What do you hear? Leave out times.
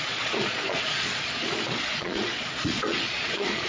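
Wooden spatula stirring keema with freshly added tomatoes and green chillies in a hot aluminium karahi.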